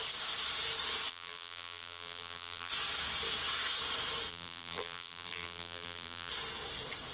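Tomato sauce with onions and tomatoes sizzling in a wok as a spatula stirs and scrapes through it. A few light clicks of the spatula against the pan come about four and a half seconds in.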